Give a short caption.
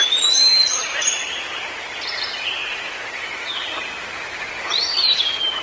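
Small songbirds singing: many short whistled phrases that swoop up and down, several birds overlapping.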